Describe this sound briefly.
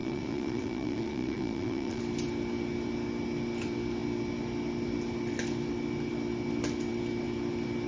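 Small dog chewing a treat.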